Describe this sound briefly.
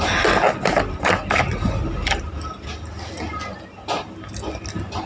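Close-miked crunching and chewing of half-roasted, unshaped nakumatt (edible baked clay) in the mouth.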